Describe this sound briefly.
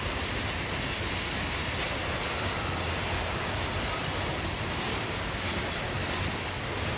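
A loaded coal train's hopper cars rolling past with a steady rumble, wheels clacking over the rail joints, and wheel squeal at times.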